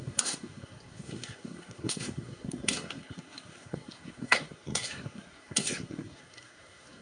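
Metal spatula stirring chicken pieces in a metal wok: a soft shuffle of meat being turned, broken by sharp scrapes and clanks of the spatula against the pan about seven times at irregular intervals. The stirring eases off near the end.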